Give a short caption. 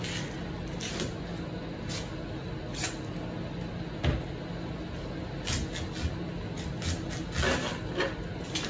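Kitchen knife tapping and cutting against a plastic cutting board as an onion is peeled and trimmed: irregular clicks and taps.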